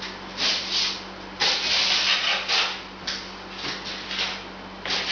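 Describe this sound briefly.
Plastering trowel scraping base compound across a plaster ceiling join in repeated short strokes, feathering it out over the joint.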